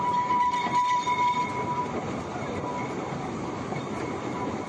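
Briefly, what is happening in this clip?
Narrow-gauge steam train running, heard from an open passenger carriage: a steady rumble of wheels on track.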